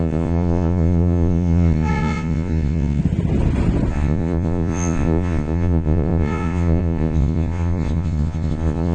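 A vehicle horn honks twice, briefly, about one and a half seconds in and again some four and a half seconds later, over the steady low rumble of wind and road noise from a moving vehicle.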